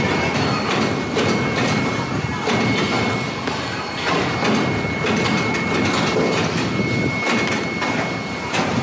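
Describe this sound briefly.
Heavy factory machinery running.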